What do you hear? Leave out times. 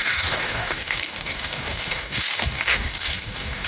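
Rustling and crunching of a pile of cut green stalks and leaves as an elephant's trunk gathers fodder close by, in irregular bursts.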